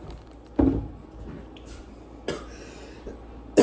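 Three short muffled vocal sounds from a person holding a mouthful of water, about a second in, about two and a half seconds in, and loudest near the end.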